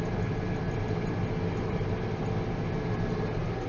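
Tractor engine running steadily under load while pulling a round baler through straw, heard from inside the cab as an even low hum.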